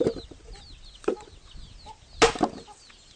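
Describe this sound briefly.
Electric angle grinder with a chainsaw converter attachment running at full speed, cutting wood, with a steady high whine.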